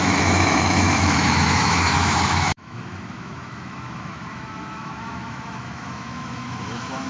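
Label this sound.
go-kart engine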